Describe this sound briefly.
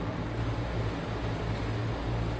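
Twin outboard motors running steadily as the boat moves, a low engine drone under the rush of water and wind.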